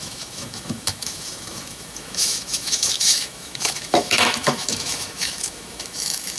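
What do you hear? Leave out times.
Small craft scissors cutting paper in short, irregular snips, with paper rustling as the piece is turned between cuts.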